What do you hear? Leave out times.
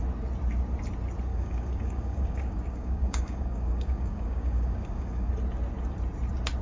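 Prairie dogs chewing slices of dried zucchini, with an irregular sharp crunch now and then over a steady low hum.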